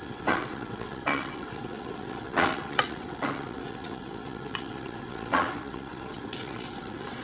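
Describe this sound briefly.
Scattered sharp knocks and clicks, about a dozen at irregular intervals, over a steady low rushing noise.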